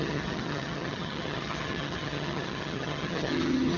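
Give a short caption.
Passenger train running along the track, heard from inside the carriage by the window: a steady rumble of wheels and rushing air, with a few sharper rail clicks.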